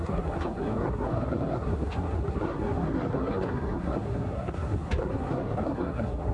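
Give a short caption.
Strong wind buffeting the microphone: a loud, steady low rumble that runs on without a break.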